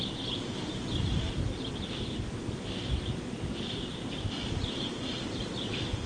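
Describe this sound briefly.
Small birds chirping, many short high chirps in quick overlapping runs, over a low steady rumble.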